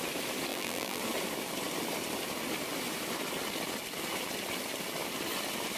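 Heavy rain falling steadily on a plastic tarp shelter, a loud, even hiss with no let-up.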